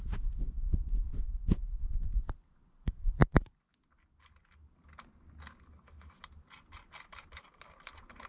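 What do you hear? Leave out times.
Tools and small bike parts being handled at a workbench: scattered clicks, clinks and short scraping rattles.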